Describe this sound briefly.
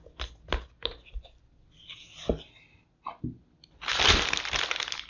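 Silicone spatula scraping and pressing potato-starch dough against a glass bowl, a string of short scrapes and soft crunches.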